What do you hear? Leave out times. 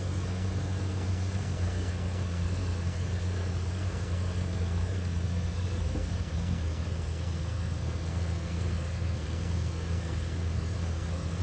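Leyland truck's 411 engine running steadily under way, heard from inside the cab.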